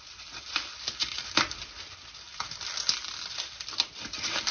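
Packaging crinkling and rustling as an item is handled and unwrapped, in irregular short crackles.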